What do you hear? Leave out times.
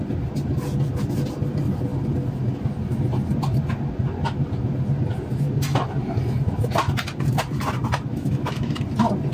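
Gloved hands shaping mashed potato and setting it into a baking dish: scattered soft taps and clicks over a steady low hum.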